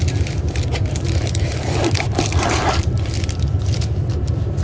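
Crackling, crinkling handling noise of a disposable noodle cup being held and moved, thickest about two to three seconds in, over a steady low hum.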